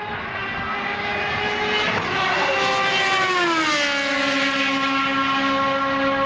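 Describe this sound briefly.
Rebellion Lola B12/60's Toyota V8 race engine at high revs going past at speed.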